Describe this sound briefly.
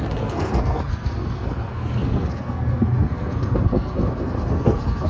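A vehicle running steadily on the move, its low engine hum overlaid with many irregular rattles and knocks.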